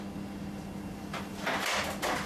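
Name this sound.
battery pack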